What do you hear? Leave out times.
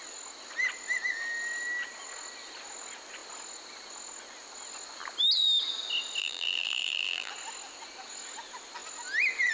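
Woodland ambience: a steady, high insect drone with a faint pulse.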